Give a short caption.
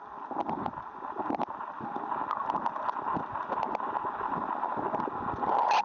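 Rushing river current heard underwater through the camera: a constant muffled gurgle, with many sharp clicks and knocks throughout.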